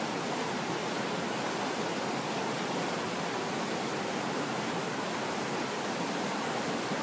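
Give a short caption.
River rapids rushing over rocks: a steady, even white-water rush.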